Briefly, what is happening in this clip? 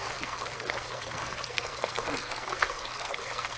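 Shallow stream trickling over rocks, with splashing as rocks are shifted by hand in the water.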